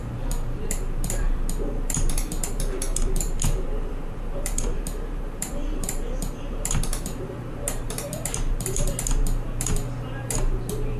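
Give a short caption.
Irregular clicking and tapping of a computer mouse and keyboard keys while 3D modelling software is worked, over a steady low hum.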